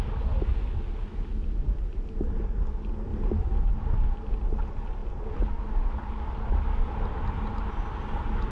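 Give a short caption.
Wind buffeting a helmet-mounted camera's microphone during a snowboard descent: a loud, steady, deep rumble with a rushing hiss on top.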